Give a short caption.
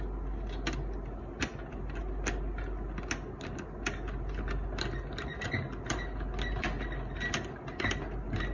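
A screwdriver turning a screw into the metal frame of a Canon LBP6000 laser printer, making a string of sharp, irregular clicks and creaks.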